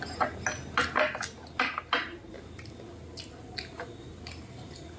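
Crisp phuchka (pani puri) shells crunching, about six sharp cracks in quick succession during the first two seconds, then quieter wet sounds.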